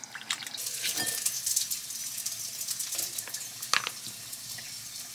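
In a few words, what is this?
running water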